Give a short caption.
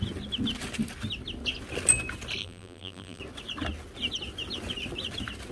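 A brood of Wyandotte chicks peeping continuously, a dense chatter of short high cheeps.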